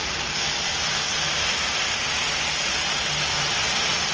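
Steady hiss of pinakbet vegetables and pork sizzling in a wok over a lit gas burner, with one light click just after the start.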